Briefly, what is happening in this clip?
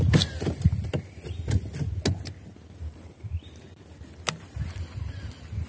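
Baitcasting reel and rod handled during a lure retrieve: irregular sharp clicks and knocks.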